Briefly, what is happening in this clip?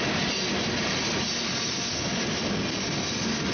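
Covered hopper cars of a BNSF grain train rolling past: a steady rumble of wheels on rail with clickety-clack over the joints and a faint thin squeal of wheels on the curve.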